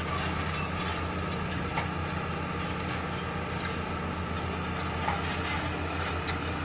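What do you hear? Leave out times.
Crawler bulldozer's diesel engine running steadily under load, with a few sharp metallic clanks from its steel tracks as the machine moves along the bank.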